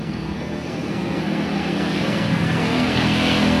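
A motor vehicle's engine, growing steadily louder as it approaches, with a low steady hum.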